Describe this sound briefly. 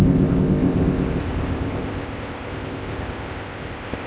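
Summer thunderstorm.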